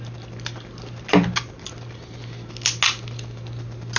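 Boiled crab leg shells cracking as they are snapped apart by hand: four sharp cracks in two close pairs, about a second and a half apart.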